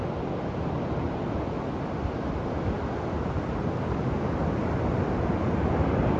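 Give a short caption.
Ocean surf breaking and washing onto a beach.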